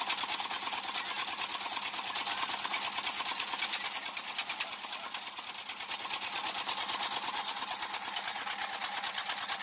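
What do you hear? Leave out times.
Small diesel engine running steadily with a fast, even beat. It drives the pump emptying water out of the raised tugboat's hull.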